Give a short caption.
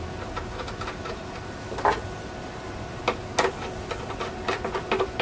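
Clicks and knocks of the solar inverter's casing and cover being handled and fitted.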